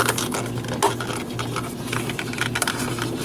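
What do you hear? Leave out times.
Hands handling and fitting together a leather knife sheath: leather rubbing, with several sharp clicks spread through from its brass hardware.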